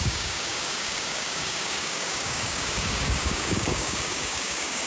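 Hot spring water cascading down a rock slope: a steady rushing hiss, with a few low rumbles near the start and again about three to four seconds in.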